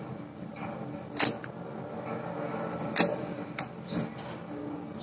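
Plastic 3x3 speed cube being turned by hand, its layers clacking as they turn: two sharp clacks nearly two seconds apart, then three lighter clicks.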